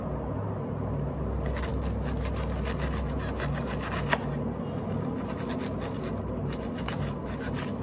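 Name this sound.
knife chopping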